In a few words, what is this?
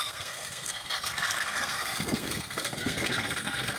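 machine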